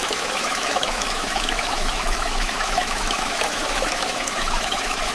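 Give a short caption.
Soft, steady rain: an even wash of countless small drops falling without let-up.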